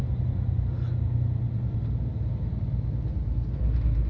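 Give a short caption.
Low, steady engine and road rumble heard from inside the cab of a heavy vehicle moving slowly.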